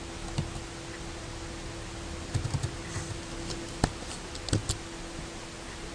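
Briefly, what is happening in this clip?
Sparse computer keyboard keystrokes: single taps spread out.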